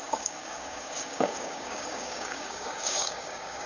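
Clothing rustling, with a few light clicks and rattles, during a hand search of a person's clothes. There is a short burst of louder rustling about three seconds in.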